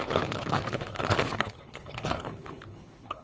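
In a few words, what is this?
bicycle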